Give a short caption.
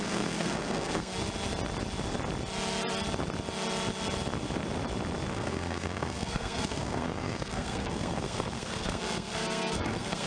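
Camera drone's electric motors and propellers running steadily in flight, a constant hum with a thin high whine, the pitch swelling and easing now and then, under wind buffeting the microphone.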